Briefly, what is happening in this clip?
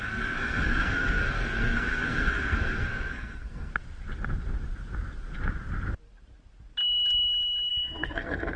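A sailboat's auxiliary engine runs with a fast, even low pulse while the boat motors through the marina.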